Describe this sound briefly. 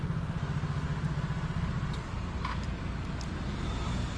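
A motor scooter engine idling close by, a steady low running sound.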